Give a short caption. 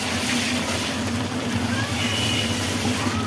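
A metal spoon stirring and lifting saucy noodles in a steel kadai: wet sloshing with scattered clicks and scrapes against the pan, over a steady low hum.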